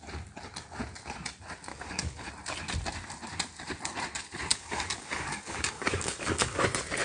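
A ridden horse's hooves beating a steady rhythm on arena sand footing, growing louder as the horse comes closer.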